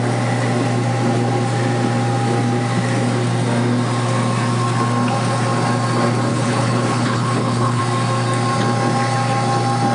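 Electric pizza-dough sheeter (Hooks) running with a steady motor hum and a few fixed higher whining tones, as a ball of dough is fed through its rollers and comes out as a flat round.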